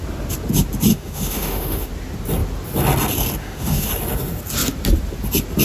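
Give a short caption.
Pencil drawing on paper: a faint series of short scratching strokes with brief pauses between them, as curved lines are drawn.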